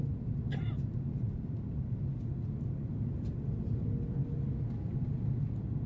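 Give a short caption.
Steady, deep cabin roar inside an Airbus A330-300 on descent, from airflow over the airframe and its Rolls-Royce Trent 772B engines, heard from a window seat behind the wing.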